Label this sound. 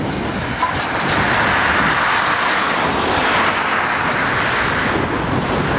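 wind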